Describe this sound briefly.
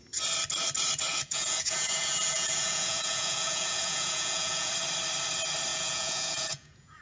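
Compressed air hissing with a whistling tone, forced into a lawn mower's fuel tank to push water out through the carburettor bowl drain.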